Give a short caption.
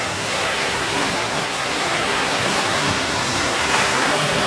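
Ocean surf breaking on the shore.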